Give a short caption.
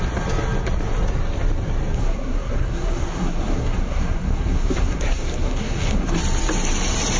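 Jeep Grand Cherokee driving slowly along a sandy, rutted desert wash, heard from inside the cabin: a steady rumble of engine and tyres over rough dirt.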